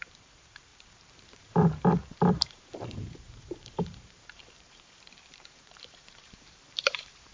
Lithuania, Utena, moaning tree and ants
contact microphones put into earth near the pine tree...